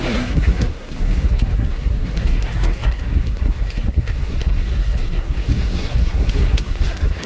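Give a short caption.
Wind buffeting the microphone of a chest-mounted camera on a fast mountain bike descent, a heavy low rumble, with the tyres rolling over a dirt trail and frequent sharp knocks and rattles from the bike over bumps.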